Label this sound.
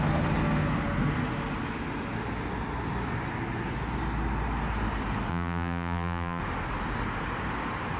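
traffic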